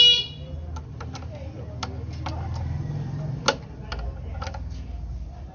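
Small metal clicks and taps as a fitting is worked onto the shaft of an electric motor by hand, over a low steady hum. A brief high squeak right at the start is the loudest sound.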